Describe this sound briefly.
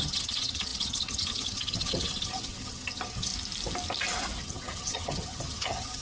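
Diced onion sizzling in melted butter in a hot frying pan, stirred with a wooden spatula that scrapes and clicks against the pan.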